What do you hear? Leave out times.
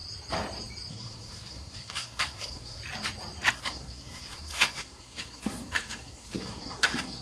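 Crickets chirring steadily at a high pitch, with scattered clicks and knocks throughout.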